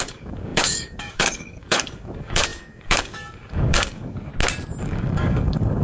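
Eight gunshots in quick succession, about half a second to a second apart, with a faint metallic ring after several of them from steel targets being hit and knocked down.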